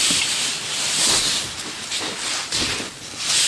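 Hands rubbing and smoothing over the paper pages of an open 1940 magazine, a papery rustle in a few strokes.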